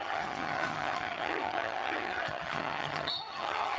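Basketball arena crowd noise with the ball bouncing on the court. About three seconds in a short referee's whistle sounds, calling an offensive foul.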